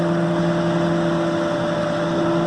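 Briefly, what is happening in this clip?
An engine idling steadily: a constant low hum that never changes pitch.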